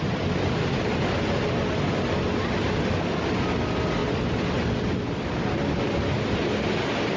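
Steady rush of a waterfall and the fast stream below it, an even unbroken roar of falling water.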